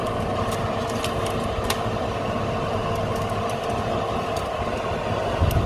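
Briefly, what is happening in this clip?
Oven fan running with a steady hum, with faint crackling from chicken quarters roasting on the rack. Tongs knock and scrape now and then as the pieces are turned.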